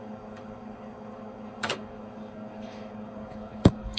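A few key clicks on vintage computer keyboards as Enter is pressed to start the programs, over a steady hum from the running computers. A sharp knock near the end is the loudest sound.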